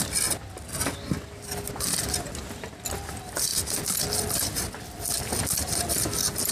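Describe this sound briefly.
A blade cutting and scraping a fresh rohu fish.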